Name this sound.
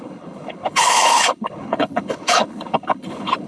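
drill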